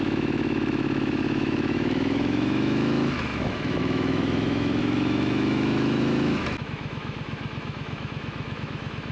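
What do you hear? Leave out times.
Triumph Scrambler's parallel-twin engine accelerating hard.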